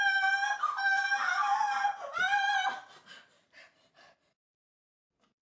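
A child's high-pitched wordless voice, drawn out in several long held notes for about three seconds, then a few faint short knocks.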